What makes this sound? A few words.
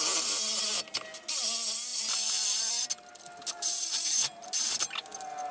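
reciprocating saw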